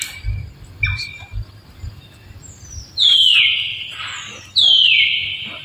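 Two loud, high-pitched animal calls, each sliding down in pitch over about a second, the first about three seconds in and the second just over a second later, with a few shorter, fainter calls before them.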